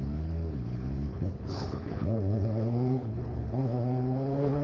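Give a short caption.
Motorcycle engine at low speed, revved up and down again and again.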